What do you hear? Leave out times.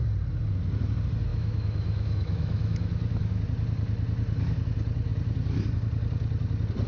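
Polaris Sportsman 850 XP ATV's twin-cylinder engine running under way, its pitch rising and falling with the throttle.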